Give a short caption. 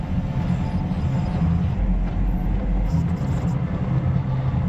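Yanmar Vio25 mini excavator's diesel engine running steadily at working speed, loud and close. A few sharp cracks and clicks come through the engine noise as it works.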